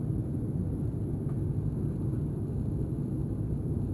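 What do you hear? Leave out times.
Steady low rumble of cabin noise inside an airliner in flight, jet engines and rushing air heard through the fuselage.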